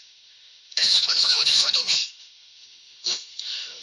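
A person's voice speaking in short phrases, with pauses between them.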